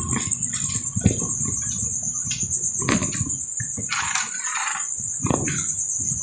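Crickets chirring steadily at a high pitch, over irregular knocks, clinks and rustling as pots and containers are handled on a table.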